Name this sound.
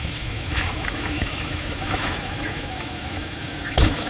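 outdoor ambience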